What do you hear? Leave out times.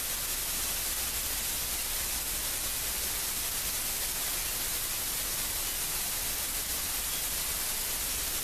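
Steady loud hiss from the nest camera's microphone.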